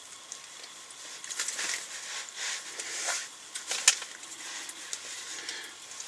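Irregular rustling and light handling noises, with one sharp click a little past three and a half seconds in.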